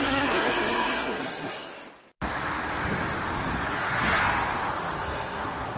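Vintage steel passenger carriages rolling away along the track, their wheel-on-rail noise fading out over about two seconds. Then wind buffeting the microphone, swelling briefly about three and a half seconds in.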